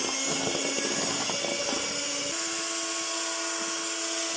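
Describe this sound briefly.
Electric hand mixer whirring as its twin wire beaters whip egg whites to a foam.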